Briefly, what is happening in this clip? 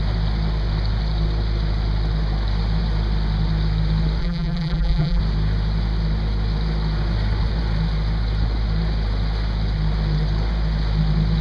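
Small fishing boat's motor running at a steady low drone as the boat moves along, with wind and water noise over it.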